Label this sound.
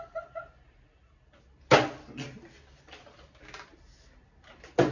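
plastic bottle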